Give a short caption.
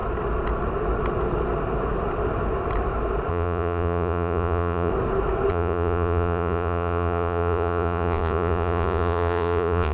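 Wind rushing over a bicycle-mounted camera's microphone together with tyre noise on asphalt during a fast road-bike descent, growing louder as speed builds.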